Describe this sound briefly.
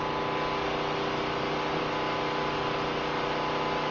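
Steady machine hum with many even tones, like a shop fan or heater running.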